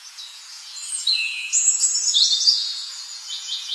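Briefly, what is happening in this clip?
Birds singing.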